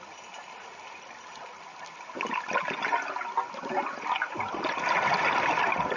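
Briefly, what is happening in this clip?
Scuba regulator breathing heard underwater. Long spells of exhaled bubbles gurgling alternate with a few shorter hisses of air drawn through the regulator on each inhalation.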